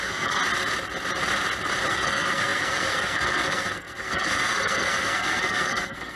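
Riding noise on a motorcycle helmet camera's microphone: steady wind and road rush with the Honda Shadow VT600's V-twin engine running underneath. It dips briefly about three and a half seconds in.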